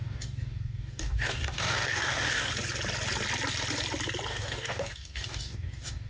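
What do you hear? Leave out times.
Water sloshing and trickling as a metal pan of chopped snake meat is dipped and swirled to rinse it in shallow stream water, with several louder swishes.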